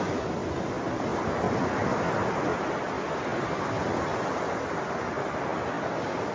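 Ocean surf: a wave breaking and washing up the shore, loudest in the first half-second, then a steady hiss of wash that fades away near the end.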